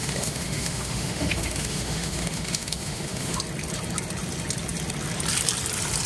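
Fresh water running constantly from the brass spouts of a stone public drinking fountain, splashing onto the stone below and trickling into a plastic bottle held under one spout. The splashing turns brighter near the end.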